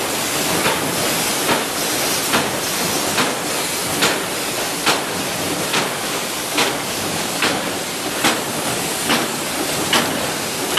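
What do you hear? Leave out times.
Power presses stamping steel parts for concealed cabinet hinges.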